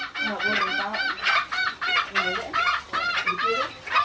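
Junglefowl clucking in a fast, steady run of short calls, about four a second.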